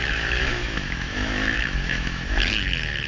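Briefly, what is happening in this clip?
KTM four-stroke single-cylinder dirt bike engine, heard from on the bike, revving up and down again and again as it is ridden hard through the gears, with clatter and scraping over rough ground.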